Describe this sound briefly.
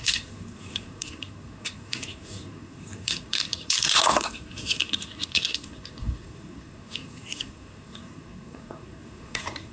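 Small plastic containers of slime add-ins being handled and opened.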